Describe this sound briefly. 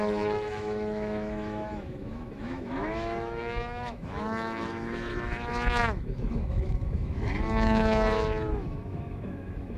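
Petrol GP 123 engine with MTW RE2 tuned pipes driving the propeller of a Pilot RC Laser 103 aerobatic model plane, its pitch sweeping up and down as the throttle is worked through aerobatic manoeuvres.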